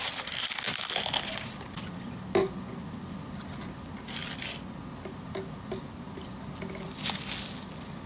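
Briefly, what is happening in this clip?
Plastic packaging crinkling and tearing in loud bursts as a bottle is unwrapped.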